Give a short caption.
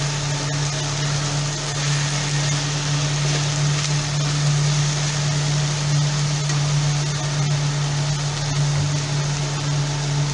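Chopped onion with onion and ginger-garlic-chili paste sizzling steadily as it fries in mustard oil in a pan, stirred with a steel ladle, cooking down until translucent. A steady low hum runs underneath.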